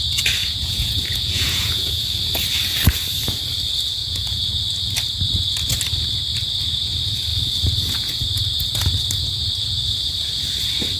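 A steady, high drone of insects, crickets or similar, with faint rustles and crackles from movement in the undergrowth. A single sharp click about two and a half seconds in.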